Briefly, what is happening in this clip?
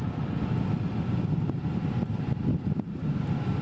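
Low rumble of wind on the microphone and a motor vehicle running steadily at road speed.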